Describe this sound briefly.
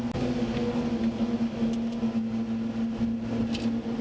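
Daihatsu Hijet mini truck's 660cc three-cylinder engine heard from inside the cab under way.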